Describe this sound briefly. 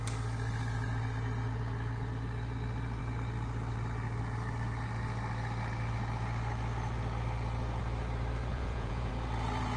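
Diesel engine of a Cat 304 mini excavator running steadily while it digs out a drainage ditch, with a few faint knocks.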